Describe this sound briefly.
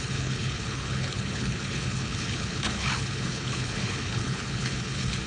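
Fried rice with vegetables sizzling in a frying pan while it is stirred and tossed with a spatula and spoon, over a steady low hum.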